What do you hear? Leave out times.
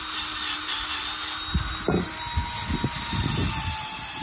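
Cordless drill running against a used cast-iron Cummins ISX exhaust manifold to scrub its sealing face clean, a steady motor whine under rough scraping.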